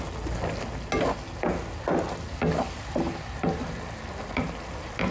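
Black spatula scraping and knocking against a frying pan while stirring wet, sizzling shrimp paste (alamang). There are about ten sharp strokes at uneven intervals, over a faint steady sizzle.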